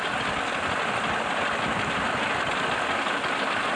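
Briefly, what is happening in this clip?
Outboard motor of a small aluminium boat running steadily, an even drone with a fast rough flutter.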